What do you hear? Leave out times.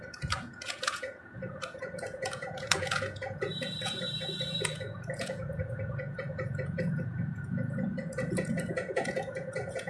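Plastic windmill cube being turned by hand, its pieces clicking and clacking irregularly with each turn, over a faint steady hum.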